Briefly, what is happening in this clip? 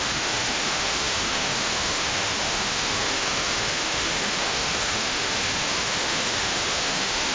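Steady hiss of static from a radio receiver's demodulated audio, tuned to a satellite's 437.6 MHz amateur downlink.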